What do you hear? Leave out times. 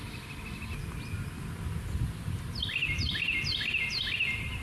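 Geese honking.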